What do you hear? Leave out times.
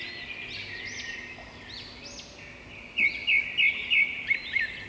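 Food and containers being handled and set down while stocking a refrigerator: about ten scattered knocks and clunks.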